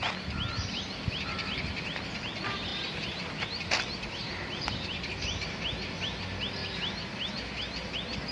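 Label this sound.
bird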